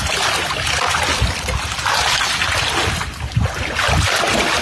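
Shallow pond water splashing and sloshing around people wading and hauling a fishing net by hand, with a sharp knock about a second in.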